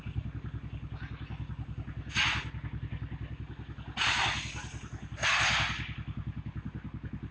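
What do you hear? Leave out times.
A ship's engine running with a steady, rapid pulse. Three short, loud, noisy bursts sound over it.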